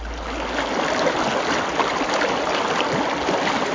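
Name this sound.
stream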